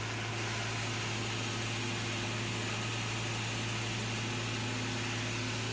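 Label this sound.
diesel engine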